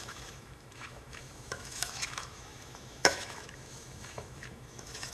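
A metal spoon stirring wet, diced ceviche in a stainless steel mixing bowl, quiet, with scattered light clinks of spoon on bowl and one sharper clink just past halfway.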